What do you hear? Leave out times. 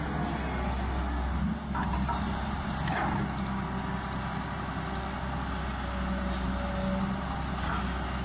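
Tata Hitachi tracked excavator's diesel engine running steadily, with a few sharp knocks.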